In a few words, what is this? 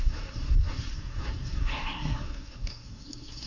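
sheep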